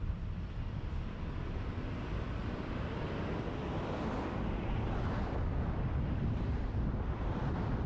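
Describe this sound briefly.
Steady road and traffic noise from a car driving through city streets: a continuous low rumble of engine and tyres.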